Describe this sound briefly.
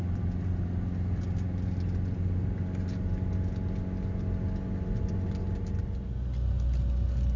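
A car running on the road.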